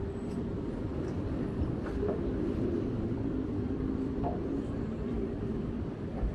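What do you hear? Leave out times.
Steady rumble of car traffic on the bridge roadway below.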